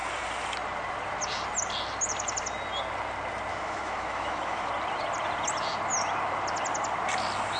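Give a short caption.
Steady rush of flowing river water.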